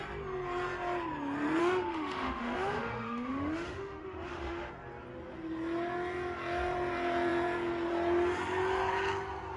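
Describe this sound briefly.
Drift cars' engines revving hard while their tires squeal and slide.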